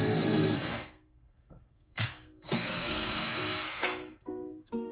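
Cordless drill boring a hole into a wooden 1x2 trim board. It runs for about a second and stops, gives a short burst a little after two seconds in, then runs again for about a second and a half and stops.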